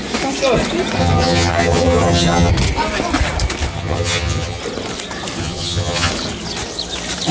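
Background voices of children chattering, with scattered clicks and a low rumble about one and a half to two and a half seconds in.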